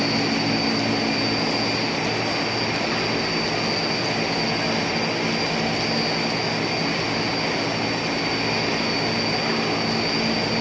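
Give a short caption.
Wire extrusion line running: a steady machine drone and hum with a constant high-pitched whine over it.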